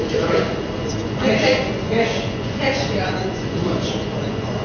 Schellerten, Deutschland - Raststätte Hildesheimer Börde
Raststätte Hildesheimer Börde an der Autobahn A7. Fieldrecording. Mitte April 2016. Abends, etwa um 19:00h. Wolkenloser Himmel, fließender Verkehr, wenig Besucheraufkommen. Position im Eingangsbereich. Gerätschaften der Systemgastronomie. Reinigungsarbeiten.